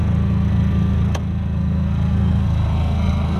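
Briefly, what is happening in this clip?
Bobcat 443 skid-steer loader's engine running steadily, heard from the operator's cab.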